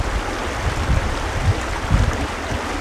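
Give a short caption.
Small stream rushing and splashing over rocks, a steady hiss.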